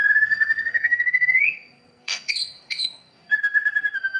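White-rumped shama (murai batu) giving its rattling kretekan call. A long rapid rattle rises slightly in pitch, then come a few sharp short notes and a second, shorter rattle.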